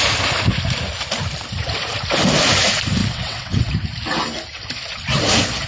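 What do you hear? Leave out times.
An Asian elephant wading through a shallow muddy pool and hauling itself out onto the bank: water and mud sloshing in uneven swells, with an occasional knock.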